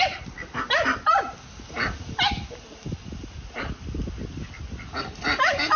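Farmyard poultry calling: short, harsh calls repeated in clusters, the loudest bunch about half a second in and another near the end.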